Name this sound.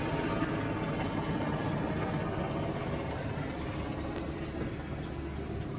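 boat engine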